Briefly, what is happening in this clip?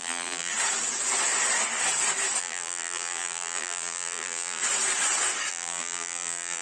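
Schulz FSB16 bench drill press running with a steady motor hum.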